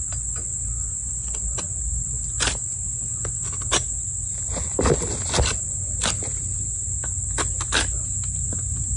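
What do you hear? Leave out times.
A machete blade clicking and scraping against a thin wooden stick as it is whittled.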